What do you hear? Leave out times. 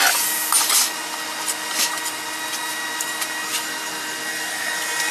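Handheld plasma cutter cutting sheet steel.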